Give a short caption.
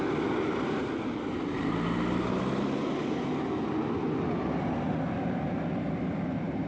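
JCB backhoe loader's diesel engine running under load as it drives over loose sand, its pitch rising and falling as the throttle changes, growing louder as the machine comes close.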